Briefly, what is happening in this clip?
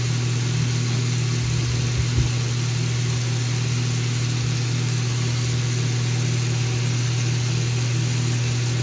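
Bathroom sink faucet running steadily into the basin and down the drain, with a steady low hum underneath.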